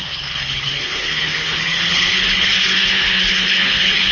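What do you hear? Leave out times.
Snowmobile engine running under the rider.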